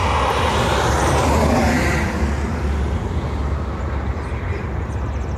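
A car passing on the roadside highway: tyre and engine noise swell to a peak about one and a half seconds in, then fade away, over a steady low rumble.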